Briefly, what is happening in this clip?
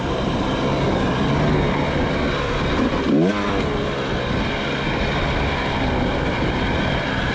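Dirt bike engine running under way.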